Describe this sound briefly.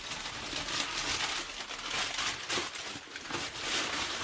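Plastic trash bags and packaging crinkling and rustling steadily as someone rummages through the contents of a dumpster, with many small crackles and snaps.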